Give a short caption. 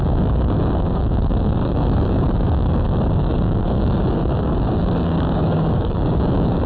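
Blade 350 QX2 quadcopter's four brushless motors and propellers, heard from its onboard camera. They spin up to idle on the ground with a steady hum.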